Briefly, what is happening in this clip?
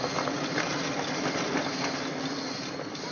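7¼-inch gauge live-steam model of an SNCB Type 5 steam locomotive running along its track.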